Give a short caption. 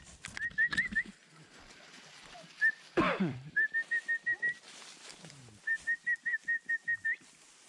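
Someone whistling to call hunting hounds: repeated runs of quick, high chirping whistles.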